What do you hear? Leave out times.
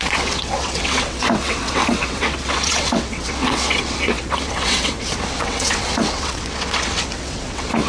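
Close-up biting and chewing of a folded pizza slice: crunchy bites into the crust and wet mouth clicks at irregular intervals, with a few sharper, louder crunches. A steady low hum runs underneath.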